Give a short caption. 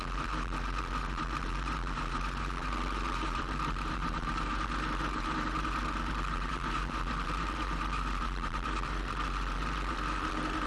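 Motorcycle riding at steady speed: a continuous engine drone mixed with wind and road noise. The engine note rises and falls slightly a few times through the bends.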